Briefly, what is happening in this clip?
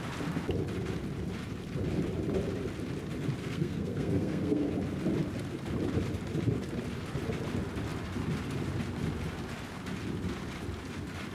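Continuous rolling thunder from a supercell thunderstorm.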